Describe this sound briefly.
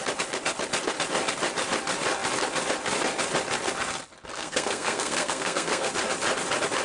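Blue Alps switch stems rattling in a Ziploc bag as it is shaken hard, a dense, fast plastic clatter with bag crinkle: the stems are being coated in a thin film of lube.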